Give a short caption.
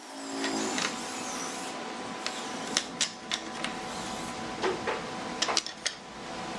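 Pneumatic brad nailer firing brads into pine boards.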